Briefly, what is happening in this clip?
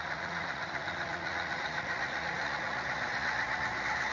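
Scania 113H Top Line truck's straight-six diesel engine running as the tractor unit rolls slowly past, growing louder as it comes close and easing off a little as it pulls away.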